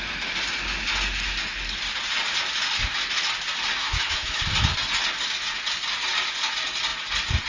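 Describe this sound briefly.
Hail mixed with rain falling steadily: a continuous hiss with many fine ticks of hailstones striking, and a few short low thuds.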